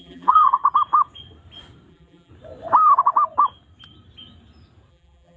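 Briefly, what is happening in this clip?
Zebra dove (perkutut) calls.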